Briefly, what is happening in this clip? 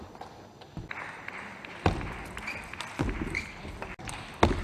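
Table tennis rallies: the celluloid-style ball clicking off bats and table, over a steady arena crowd noise.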